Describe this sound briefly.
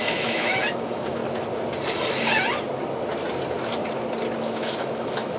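Steady running noise heard from inside a passenger train moving slowly along a station platform.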